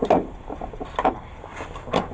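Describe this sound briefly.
Wooden toy train car rolling along a track of loose wooden slats, its wheels rumbling over the wood with many sharp knocks and clacks at uneven intervals.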